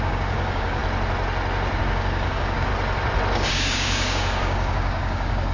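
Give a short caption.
Oshkosh MK48 heavy military truck's diesel engine running steadily while a pickup is pulled up onto its tilted deck.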